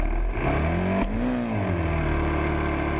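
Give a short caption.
Full-size motocross bike engine revving as it is ridden, its pitch rising and falling with the throttle.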